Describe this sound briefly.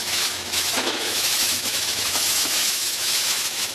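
Clear plastic bag crinkling and rustling as ground meat is emptied out of it, over the steady hum of a running machine.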